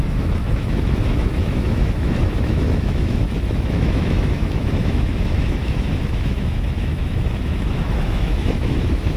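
Wind rushing and buffeting on the microphone of a rider at speed on a Yamaha NMAX scooter, with the scooter's running and road noise underneath; steady throughout.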